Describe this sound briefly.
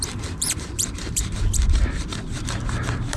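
Cold Steel Pro Flight Sport throwing knife being worked loose from a plywood target.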